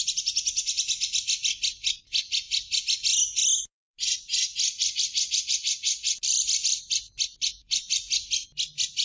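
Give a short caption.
Cucak jenggot bulbul singing.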